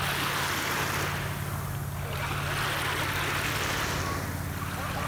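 Small waves lapping and washing over a shallow pebble shore, swelling and fading every two to three seconds, with a faint steady low hum underneath.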